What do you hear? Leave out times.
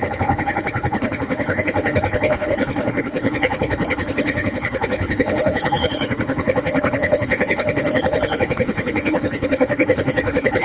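An engine running steadily at an even speed, with a fast pulsing throb and no change in pitch.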